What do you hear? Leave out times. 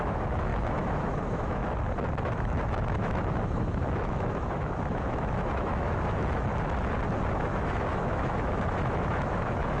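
Royal Enfield motorcycle at highway speed, about 100 km/h.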